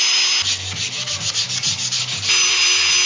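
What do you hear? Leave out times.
A walnut letter-opener blank sanded against an abrasive disc spinning on a lathe, in several clips that cut in and out abruptly, some with a steady motor hum beneath the rubbing.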